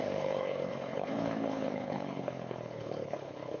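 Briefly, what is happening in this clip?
Small motorcycle engine accelerating through the gears.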